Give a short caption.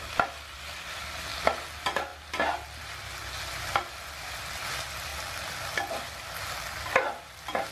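Yakisoba noodles and sliced sausage sizzling steadily in a nonstick frying pan.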